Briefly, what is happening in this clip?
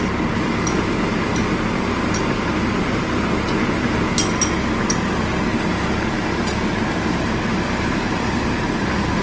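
Pan of tofu simmering in broth on an induction cooktop.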